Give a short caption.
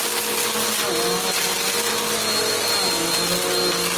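Bagless upright vacuum cleaner running on carpet, its motor pitch dipping and rising over and over, with several bursts of crunching and crackling as lint and small debris are sucked up.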